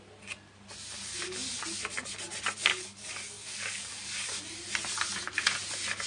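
A palm rubbing a sheet of paper pressed onto a gel printing plate, a dry scratchy rubbing full of small crackles that starts about half a second in: burnishing the paper to lift the paint off the plate as a print.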